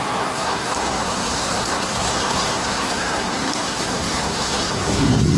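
Steady rain hissing on a rooftop and street, with scattered sharp drips. A low rumble builds about four and a half seconds in.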